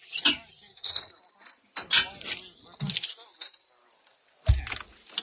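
Sparse clicks and knocks of metal hardware, with a sharp click about two seconds in and a low thump near the end, as a pickup's rear swing-out tire carrier is opened and its rooftop tent is unlatched for setup.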